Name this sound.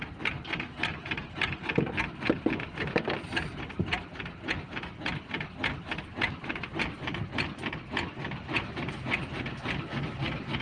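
boat engine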